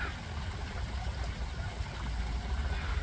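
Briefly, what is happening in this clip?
Steady trickling and running water where house sparrows bathe.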